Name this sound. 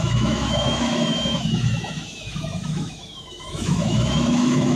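bus engine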